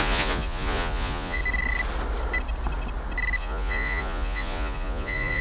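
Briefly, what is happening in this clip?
XP Deus metal detector sounding a string of short beeps, all at the same pitch, signalling a target under the coil.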